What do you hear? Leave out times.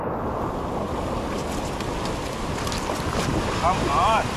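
Wind buffeting the microphone over the steady wash of ocean surf.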